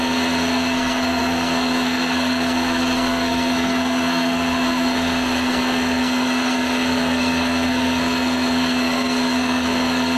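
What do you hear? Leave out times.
Light propeller aircraft's engine and propeller in flight, a loud, steady drone with a strong hum that holds the same pitch throughout.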